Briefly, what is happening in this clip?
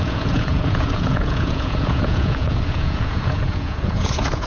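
Mountain bike riding fast over a dirt forest trail: wind buffeting the microphone with the rumble of knobby tyres on earth, and small knocks and rattles from the bike over roots and bumps.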